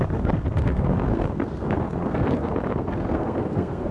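Wind buffeting the microphone: a loud, rough, continuous rumble with irregular crackles through it.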